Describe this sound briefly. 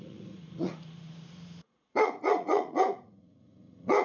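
Large dog barking at a pigeon in quick volleys of three to six sharp barks, with pauses between volleys.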